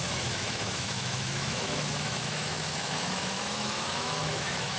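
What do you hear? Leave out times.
Several demolition derby cars' engines running and revving together, a loud, steady din.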